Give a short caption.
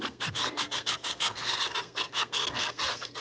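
Rubbing and scratching on a textured canvas board.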